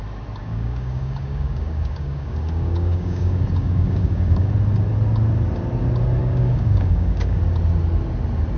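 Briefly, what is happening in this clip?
Car engine and road rumble heard from inside the cabin.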